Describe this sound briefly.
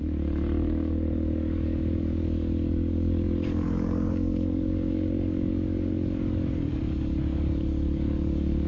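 Suzuki DRZ400SM's single-cylinder four-stroke engine running steadily under way on a dirt road, its note dipping and coming back up a few times as the throttle eases and opens.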